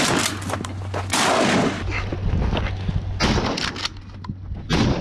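Shotgun fired several times, with sharp blasts a second or two apart: one at the start, then about one and a half, three and a half and five seconds in.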